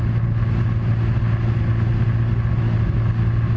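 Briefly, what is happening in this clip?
A vehicle engine runs with a steady drone throughout.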